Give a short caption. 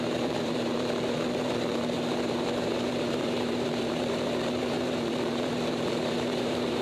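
Stolp Acroduster SA-750 biplane's piston engine and propeller running steadily in flight, heard from the cockpit, with one unchanging pitch throughout.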